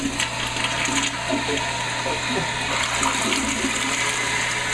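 Toilet flushing: a steady rush of water through the bowl.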